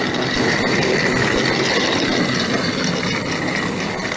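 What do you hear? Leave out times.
Battery-powered TrackMaster Thomas toy engine running along plastic track, its small electric motor and gears giving a steady whir.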